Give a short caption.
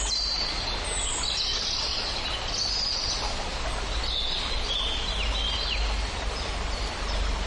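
Caged canaries and finches calling: scattered short, high chirps over a steady background hiss and low hum.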